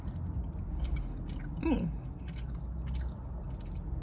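A person chewing a mouthful of thick, soft fresh-cut noodles close to the microphone, with many small wet mouth clicks, over a steady low hum. A short 'mm' comes about two seconds in.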